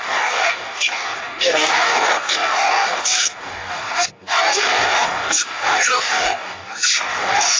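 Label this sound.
spirit box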